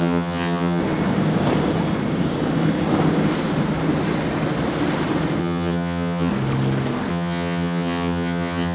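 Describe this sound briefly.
Outboard-powered boats running at speed, engine drone mixed with the wash of spray and waves and some wind on the microphone.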